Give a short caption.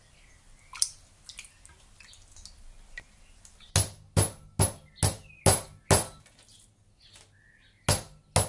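A wooden meat tenderizer mallet pounds raw pork steaks against a plastic cutting board, tenderizing and flattening the meat.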